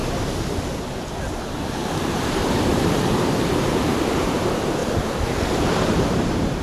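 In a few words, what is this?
surf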